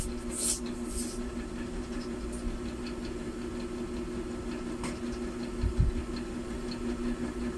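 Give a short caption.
Steady low hum, like a small fan or motor, with a few soft knocks and clicks from soldering work on an amplifier board.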